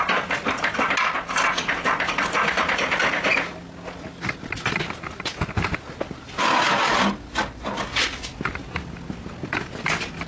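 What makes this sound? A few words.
floor jack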